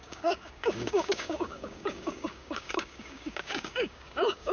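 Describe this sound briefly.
A woman's short grunts and wordless cries, repeated irregularly, over scattered sharp knocks and rustling in the undergrowth as she struggles to hold down a crocodile with a long-handled tool.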